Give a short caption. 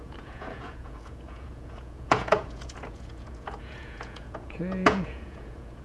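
Plastic snap clips on the case of an HP Pavilion 23 all-in-one computer popping loose as the back is pulled away from the front bezel. Several sharp clicks.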